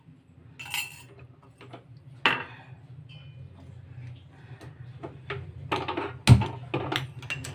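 Scattered clinks and knocks of steel kitchen utensils at a gas stove, with a cluster of knocks about six to seven seconds in, over a steady low hum.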